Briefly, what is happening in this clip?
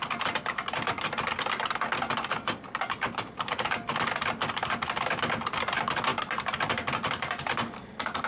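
IBM Model M buckling-spring keyboard being typed on quickly.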